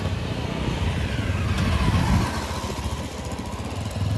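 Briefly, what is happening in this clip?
Yezdi Adventure's single-cylinder engine running as the motorcycle is ridden around, growing louder as it comes near and fading as it moves away, several times over.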